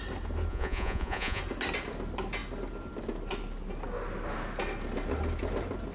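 Metal booster tank of an SRA 250 hydrogen water welder being screwed by hand onto its booster block: irregular light clicks and rubbing of the threaded parts, over a low steady hum.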